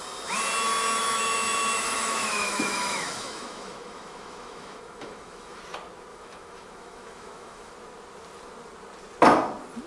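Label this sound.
cordless drill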